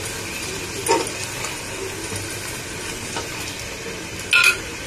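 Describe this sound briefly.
Paratha frying in ghee in a nonstick pan, a faint steady sizzle, while a steel spoon spreads the ghee over its top.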